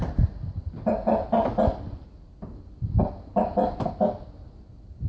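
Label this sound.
rooster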